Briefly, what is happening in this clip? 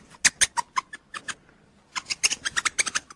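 A string of different animal calls.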